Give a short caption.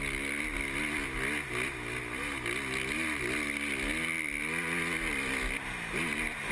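KTM motocross bike's engine, heard close from the onboard camera, revving up and dropping back again and again as it accelerates and shifts around the track.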